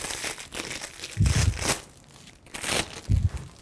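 Thin plastic wrapping crinkling in irregular bursts as a jersey hanger in its clear plastic sleeve is handled, with a couple of soft thumps, about one and a half seconds in and near the end.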